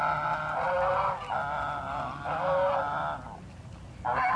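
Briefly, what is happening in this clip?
A flock of domestic geese honking in repeated, overlapping bouts of calls.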